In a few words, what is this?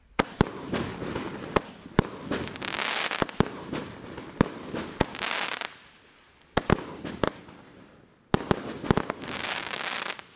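fireworks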